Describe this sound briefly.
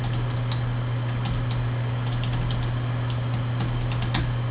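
Typing on a computer keyboard: a quick, irregular run of key clicks over a steady low hum.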